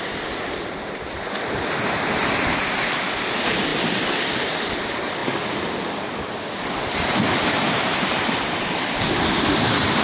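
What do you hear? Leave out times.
Small sea waves breaking and washing over a concrete ledge.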